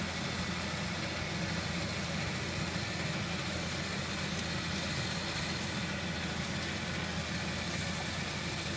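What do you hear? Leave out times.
Tractor engine idling steadily.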